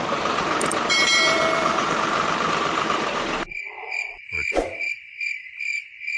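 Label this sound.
insect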